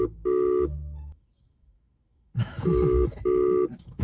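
Phone ringback tone heard through a phone's speaker: a double ring, 'ring-ring', then a pause of about two seconds and another 'ring-ring'. The called phone is ringing and has not yet been picked up.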